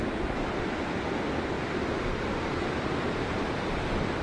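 Steady rush of a small river's fast water and riffles, an even noise with no breaks.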